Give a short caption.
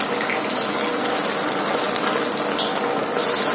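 Sabudana vadas deep-frying in hot peanut oil: a steady sizzle with many small crackles as more vadas are dropped into the oil.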